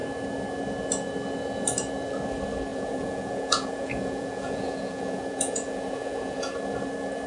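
Computer mouse button clicking while working through desktop menus: about six short, sharp clicks, some in quick pairs, spaced a second or two apart. A steady low hum from the machine runs underneath.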